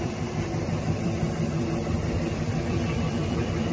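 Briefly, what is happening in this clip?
Paper rewinding machine running at speed, rewinding a paper web onto a roll: a steady mechanical hum and whir of the drive and rollers, with a few held tones.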